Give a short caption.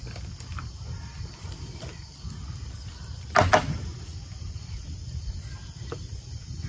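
Small clicks and knocks of a plastic bottle, plastic measuring cup and camp cook pot being handled.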